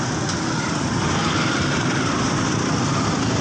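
Motorcycle engines running in dense street traffic, a steady low rumble. Two short toots of a horn come right at the start.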